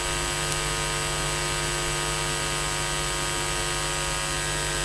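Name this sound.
mains hum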